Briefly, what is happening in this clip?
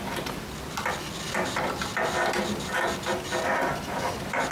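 Irregular clicks, taps and rubbing of hands working small plastic and glass parts as a screw-threaded boiler coupling with split nut and rubber sleeve is fitted between a water still's level control and its glass boiler.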